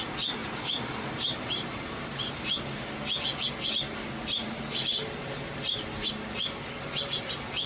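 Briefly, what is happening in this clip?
House sparrows and house finches chirping, a fast unbroken run of short high chirps.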